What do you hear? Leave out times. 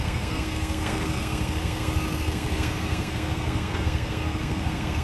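Kobelco hydraulic excavator's diesel engine running steadily as it works: a low drone with scattered sharp knocks.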